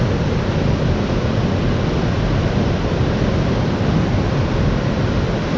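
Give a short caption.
Waterfall and white-water rapids rushing, a loud, steady, unbroken rush of water.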